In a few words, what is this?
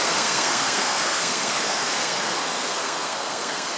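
ambient noise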